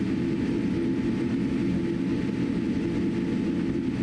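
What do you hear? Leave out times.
Steady cabin noise inside a Boeing 787-8 taxiing on the ground after landing: a low, even rumble from the engines at idle and the cabin air system, with faint steady tones above it.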